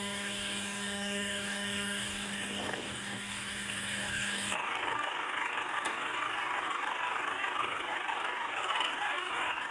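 Small electric motor of a homemade miniature chaff cutter running with a steady hum, stopping abruptly about four and a half seconds in. A steady rushing noise without a clear pitch follows, dropping out near the end.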